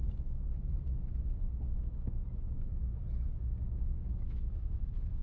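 Steady low rumble of a vehicle on the move, road and wind noise with a few small clicks.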